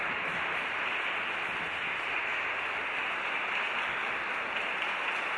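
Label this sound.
applause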